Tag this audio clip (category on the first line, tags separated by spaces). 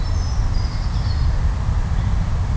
Soundscapes > Nature
alice-holt-forest meadow nature raspberry-pi soundscape